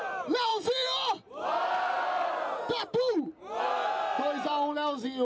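A crowd shouting and cheering in three long bursts, with a single voice shouting in between: the audience making noise to vote for a rapper at the end of a freestyle battle.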